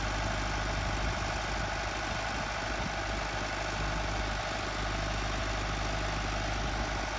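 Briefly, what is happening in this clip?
Massey Ferguson 385's 85 hp four-cylinder diesel engine running steadily under load, driving a wheat straw chopper through its PTO shaft.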